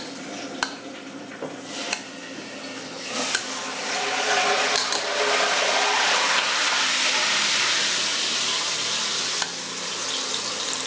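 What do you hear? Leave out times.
A hot pan sizzling, with utensils clinking and scraping in it now and then.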